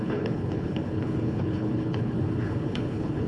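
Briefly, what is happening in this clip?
Nankai Ferry car ferry under way: a steady low rumble with a constant hum from the ship. Now and then faint short clicks and ticks sound over it.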